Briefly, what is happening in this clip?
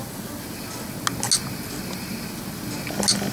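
Sharp clicks of keys being pressed one at a time on a tablet's on-screen keyboard while a code is typed in.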